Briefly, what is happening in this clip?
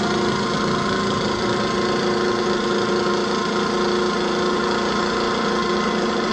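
Vacuum pump running steadily with a pitched mechanical hum as it pulls vacuum on the oven chamber through the cold trap.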